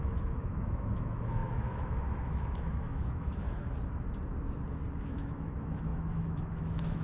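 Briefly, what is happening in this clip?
Yamaha R7's parallel-twin engine running at low revs, a steady low rumble.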